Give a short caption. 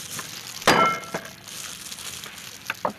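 A cleaver blade struck repeatedly into the tops of tin cans to cut them open.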